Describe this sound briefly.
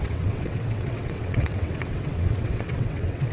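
Chicken pieces sizzling steadily as they fry in a skillet on a wood-burning camp stove, with scattered pops and crackles.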